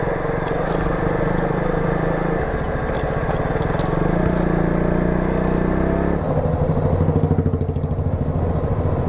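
Motorcycle engine heard from the rider's seat, pulling along a rough road. The engine note climbs in pitch from about halfway in, then drops sharply as the next gear goes in.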